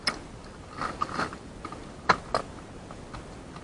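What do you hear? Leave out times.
Scattered small clicks and light knocks, irregularly spaced, from handling a caught rockfish and tackle on a plastic tray.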